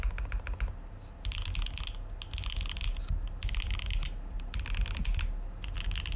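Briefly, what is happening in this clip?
Typing on a Klippe T 60% mechanical keyboard with Alpaca linear switches lubed with Krytox 205g0 and filmed, on a carbon fiber plate with GMK Nautilus keycaps.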